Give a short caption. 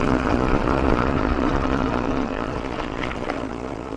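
Mountain bike rolling downhill on a concrete trail, heard from a handlebar-mounted camera.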